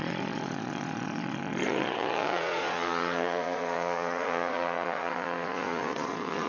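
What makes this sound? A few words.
motorcycle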